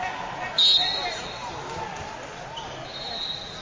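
A referee's whistle gives one short, loud, shrill blast about a second in, over the steady chatter of a crowd in a large hall; a fainter whistle from farther off sounds near the end.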